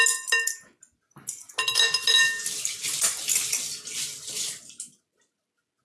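Kitchen dishes clinking and ringing, a couple of times near the start and again about two seconds in, followed by a few seconds of a rushing, splashing noise like running water that cuts off about five seconds in.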